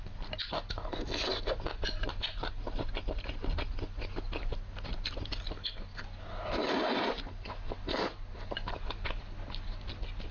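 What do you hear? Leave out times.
Close-miked eating of noodle soup.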